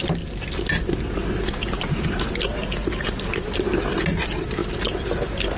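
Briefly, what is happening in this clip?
Close-miked chewing and wet mouth sounds of a man eating seblak with macaroni in spicy broth, with a few sharper clicks and knocks.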